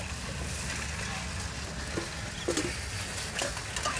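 Busy street-stall ambience: a steady low motor hum with faint voices and scattered light clicks and taps.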